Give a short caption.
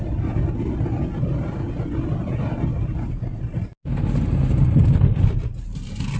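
Steady low rumble of road and engine noise inside a moving car's cabin.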